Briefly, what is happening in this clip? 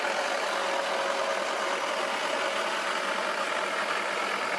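Battery-powered Wacky Washer toy washing machine running: its small motor whirs steadily as it spins the drum, and the plastic body rattles as the toy shuffles and turns on its feet.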